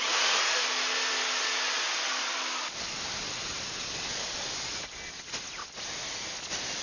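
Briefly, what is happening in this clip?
Electric drill spinning a cleaning attachment against a 16 mm Kayaba shock shaft to scrub it clean.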